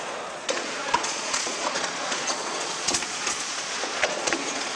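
Floor hockey sticks clacking against each other and the ball knocking on a wooden gym floor: a string of sharp, irregular clicks over a steady hiss.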